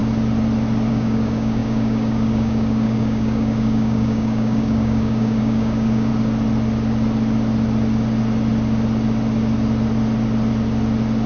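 A steady low hum of background noise, with no other sound over it.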